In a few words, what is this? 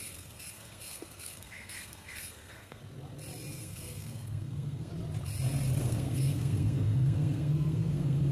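pencil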